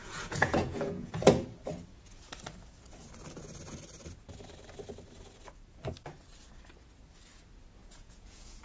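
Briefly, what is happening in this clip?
Hand-handling noises on a plywood router-table frame: irregular knocks, taps and rubbing of wood and plastic parts.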